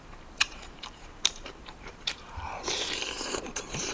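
Close-up eating sounds: chewing, with a few sharp clicks of a spoon in a metal soup pan, then a longer noisy stretch of mouth sound about three seconds in.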